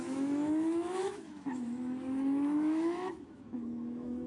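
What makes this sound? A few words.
car engine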